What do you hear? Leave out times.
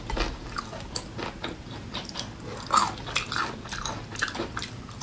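Raw marinated shrimp being peeled by hand and eaten: irregular sharp crackles of shell breaking, with chewing.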